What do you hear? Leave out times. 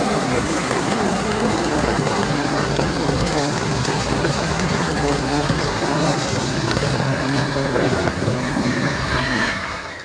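HK Skipper electric RC waterplane heard from its onboard camera.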